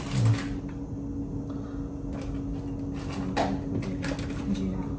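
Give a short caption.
Scattered light clicks and taps of kitchen items being handled at the stove while whole spices are added to a dry pan, over a steady low hum.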